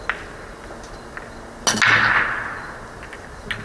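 Chinese eight-ball break shot: about two seconds in, a sharp crack of the cue tip on the cue ball, followed a split second later by a louder crack as the cue ball hits the rack and the balls clatter apart. A few lighter clicks of balls knocking together follow near the end.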